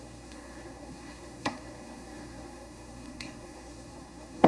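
Wooden spoon quietly stirring simmering vegetable sauce in a copper pot, with two light knocks about a second and a half apart, over a low steady hum. A louder sharp sound comes near the end.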